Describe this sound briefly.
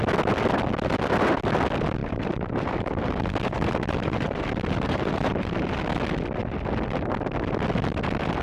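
Wind buffeting the camera microphone.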